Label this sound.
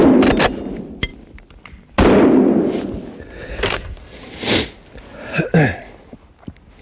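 gunshot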